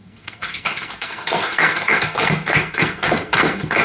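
Small audience applauding, starting about half a second in, with loud, close claps at about three a second over fainter clapping.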